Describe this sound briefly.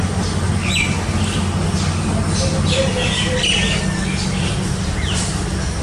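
Small birds chirping.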